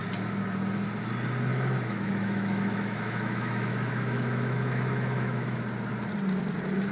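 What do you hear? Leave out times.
Turbocharged Ford Mustang GT V8 running while the car is driven at a steady pace, its engine note changing pitch a couple of times.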